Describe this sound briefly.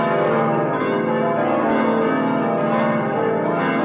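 Full peal of many church bells swinging together, dense overlapping strokes at several pitches without pause, as played through a computer bell-ringing simulator.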